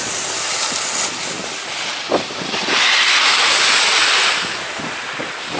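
Skis skidding and scraping across packed snow: a steady hiss that swells into a loud spray of snow about two and a half seconds in and lasts over a second, with wind noise on the microphone and a single knock just before the swell.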